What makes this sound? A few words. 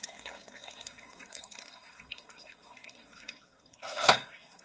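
dripping water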